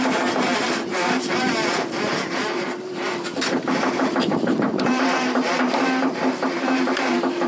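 A straightedge scraping and knocking against the fresh cement render of a round column as it is pressed and drawn along the surface, giving a string of rough scrapes and clicks.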